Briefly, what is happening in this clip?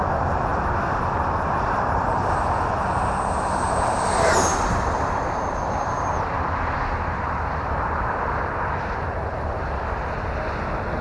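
Electric ducted-fan RC jet (Viper 70 mm fan on a 6S battery) in flight: a steady rushing fan noise.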